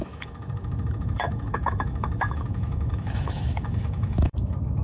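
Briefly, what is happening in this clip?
Steady low roar of a propane burner.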